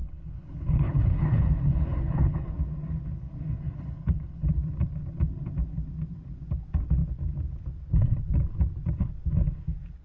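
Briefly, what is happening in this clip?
Hull of a loaded Jackson Kayak Coosa HD fishing kayak moved across the ground to the water, heard through a camera mounted on the kayak.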